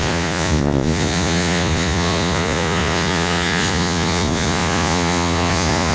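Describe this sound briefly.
Steady road traffic noise from passing vehicles.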